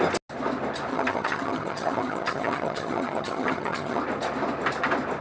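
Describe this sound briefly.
Belt-driven flour mill (chakki) powered by an old Ruston Hornsby single-cylinder diesel engine, running steadily: a constant mechanical clatter with frequent irregular sharp ticks.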